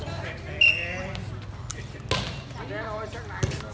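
A short, shrill referee's whistle about a second in, then a sharp smack of a hand hitting the light inflatable volleyball on the serve just past halfway, and a lighter hit on the ball near the end.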